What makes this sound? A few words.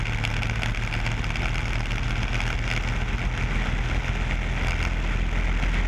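kart engine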